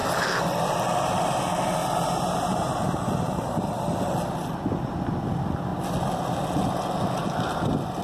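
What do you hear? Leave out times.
Small electric drive motors of an RC snow cat running, their whine wavering in pitch as it speeds up and slows, over a steady rushing hiss.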